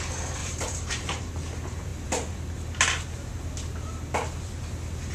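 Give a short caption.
Classroom room tone: a steady low hum with scattered small knocks, clicks and rustles.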